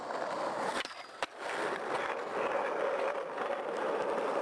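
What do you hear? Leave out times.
Skateboard wheels rolling on asphalt in a steady hum.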